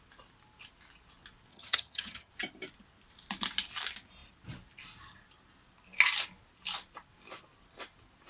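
A person biting into and chewing crisp lettuce leaves: three bouts of loud crunching, about two, four and nearly six and a half seconds in, with softer chewing clicks between.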